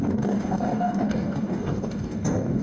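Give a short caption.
Summer toboggan sled rattling and clattering in its metal chute while being hauled uphill by the tow, a steady rumble broken by many irregular clicks and knocks.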